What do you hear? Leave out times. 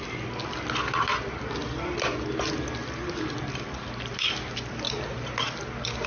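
Metal kitchen tongs tossing spaghetti and beef strips in a creamy gorgonzola sauce in a glass baking dish: soft wet squishing with scattered light clicks and taps of the tongs.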